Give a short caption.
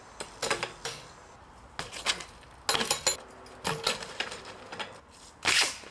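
BMX bike handled and ridden on concrete: an irregular run of sharp knocks, clanks and rattles as the bike's tyres, frame and parts strike the ground.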